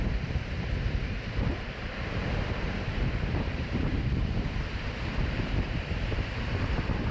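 Ocean surf breaking and washing through the shallows in a steady hiss, with wind buffeting the microphone in rough low gusts.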